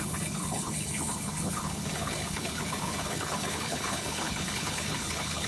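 Water from the supply line rushing steadily through a ball-float fill valve into a Keurig coffee maker's reservoir as it refills after a brew.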